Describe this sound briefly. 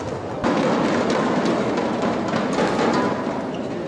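Badminton rallies: a shuttlecock struck back and forth with sharp racket hits in a large hall.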